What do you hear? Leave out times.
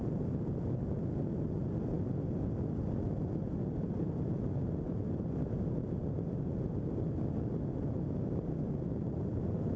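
Two-stroke Rotax 582 engine and pusher propeller of a Pegasus Quantum flexwing microlight running steadily in flight, mixed with wind rushing over the microphone.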